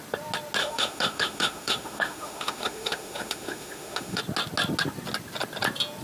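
Machete blade striking and shaving a bamboo stake held on a wooden log: a quick run of sharp knocks, several a second, with a short lull partway through.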